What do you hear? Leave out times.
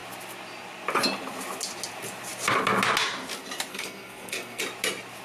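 Hand tools clinking and knocking against each other and the workbench as they are picked up and handled. The clicks are scattered.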